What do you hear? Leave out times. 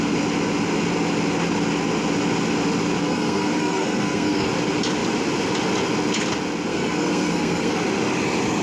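JCB backhoe loader's diesel engine running steadily while its backhoe arm digs.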